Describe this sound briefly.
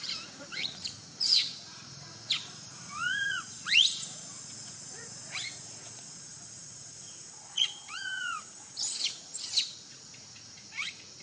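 High-pitched animal calls: many short sharp chirps and several arching, whistle-like cries that rise and fall, scattered throughout, over a steady high insect drone.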